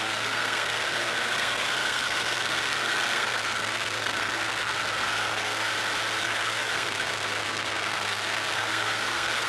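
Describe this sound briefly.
Formula 2000 open-wheel race car's engine running at speed, heard from an onboard camera, with its pitch dipping and rising gently over a steady rush of noise.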